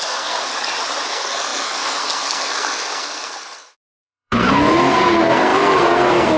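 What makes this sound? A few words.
car engine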